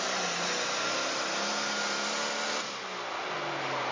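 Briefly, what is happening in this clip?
Pulling tractor's engine at full throttle through a hook down the track, its pitch wobbling up and down as it pulls.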